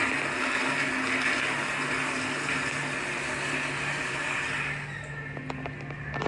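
Commercial toilet with an exposed chrome flushometer valve flushing: a steady rush of water through the bowl that fades out about four and a half seconds in.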